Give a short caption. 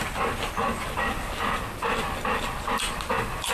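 Crunching and chewing of green papaya salad eaten by hand, in irregular short strokes, with a pet dog panting nearby.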